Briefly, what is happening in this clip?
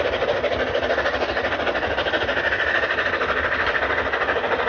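Narrow-gauge steam train running away along the line, wheels clattering on the rails.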